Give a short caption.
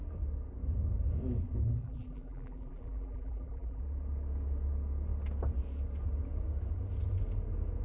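Mercedes-Benz W124 220CE coupe on the move: the 2.2-litre four-cylinder engine running under a steady low road rumble.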